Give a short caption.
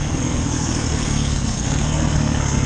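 Dirt bike engine being ridden hard around a motocross track: the revs climb and fall again and again as the throttle is opened and rolled off through the gears, heard from the rider's helmet camera.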